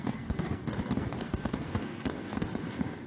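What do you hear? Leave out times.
Fireworks going off uncontrolled in a large fire.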